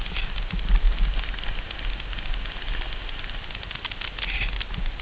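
Footsteps crunching through dry fallen leaves on a forest trail, an irregular crackle, over a low rumble of wind and handling noise on a body-worn microphone.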